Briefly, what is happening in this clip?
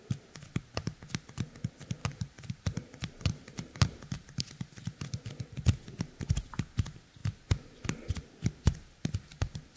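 Fingers coated with the sticky goo of a Yōkai Kemuri toy, pressed together and pulled apart right at a binaural dummy-head microphone's ear. The tacky skin gives a dense, irregular run of small clicks and crackles.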